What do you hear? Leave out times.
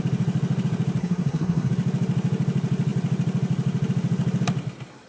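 Vespa GTS 250 ie's single-cylinder four-stroke engine idling with an even pulse.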